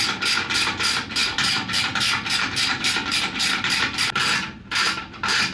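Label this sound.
fuel tank fitting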